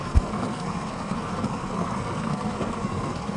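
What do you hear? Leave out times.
Stream water running steadily beneath the ice shelf of a frozen waterfall.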